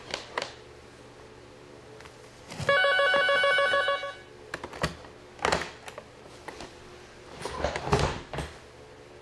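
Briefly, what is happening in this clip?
Electric bells of a Wheelock KS-16301 telephone bell system ringing in the telephone ring cadence.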